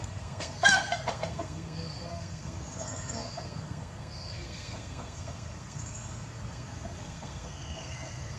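Chickens clucking, with a loud burst of cackling about a second in, then faint high bird chirps and a falling whistle over a steady low hum.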